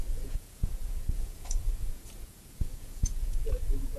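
Scattered light clicks and taps, about six over a few seconds, from handling the laptop and tools during the repair, over a low steady hum.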